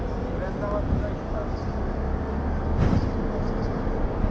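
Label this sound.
motorcycle engine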